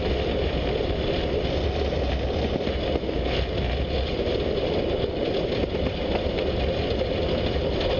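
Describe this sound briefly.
Class 33 (2-10-0) steam locomotive S 33-037 under way, heard from right beside its running gear: a steady, loud mix of engine, wheels on rail and rattle, without a break.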